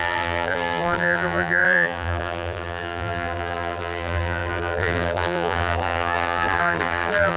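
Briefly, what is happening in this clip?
Basketball bouncing on a hardwood gym floor during live play, with players calling out over it, all echoing in a large gym.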